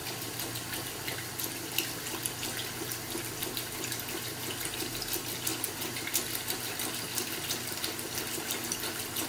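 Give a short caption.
Vintage GE Spacemaker portable top-load washing machine: a low hum as it fills.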